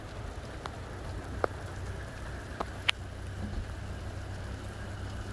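Onset of a hail shower: a steady hiss of rain with a handful of scattered sharp ticks of stones landing, over a low wind rumble on the microphone.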